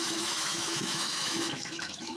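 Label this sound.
water tap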